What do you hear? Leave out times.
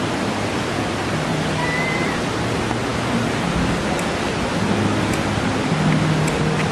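Fast river rapids rushing steadily over boulders, an even loud wash of water noise.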